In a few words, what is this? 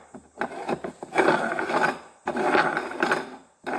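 bowls scraping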